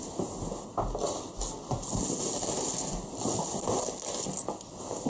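Pen writing on notebook paper: irregular scratching strokes with small taps and paper rustles.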